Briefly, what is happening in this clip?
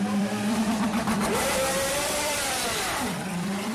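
Race car engine revving as it pulls away in the pit lane.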